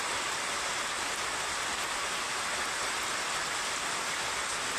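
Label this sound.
rain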